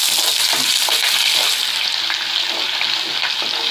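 Sliced onions with peanuts and chana dal sizzling in hot oil in a pan while being sautéed, a flat spatula scraping and tapping against the pan as they are stirred.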